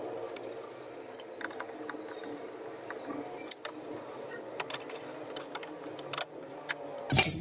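Socket wrench on a long extension tightening the 10 mm nuts that hold a power-window motor inside a car door: scattered light metallic clicks and taps as the socket is fitted and turned. A louder burst of sound comes near the end.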